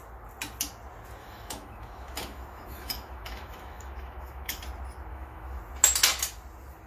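Metal clinks and light knocks as steel tools and a black iron pipe fitting are handled at a drill press and its vise, with a short louder clatter about six seconds in. A low steady hum runs underneath.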